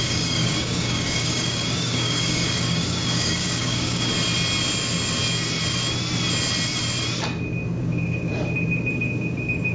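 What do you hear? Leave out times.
Electric drill spinning a Flex-Hone ball honing brush in an oiled cast-iron cylinder bore of a Triumph Spitfire engine block, its whine wavering in pitch as the brush is stroked in and out to cross-hatch the wall.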